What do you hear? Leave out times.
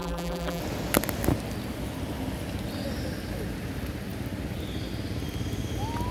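Steady rain falling.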